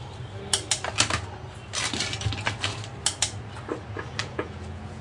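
Handheld megaphone's loudspeaker crackling and popping irregularly over a low steady hum as it is switched on: the crackle fault, which the repairer says is often caused by the volume control.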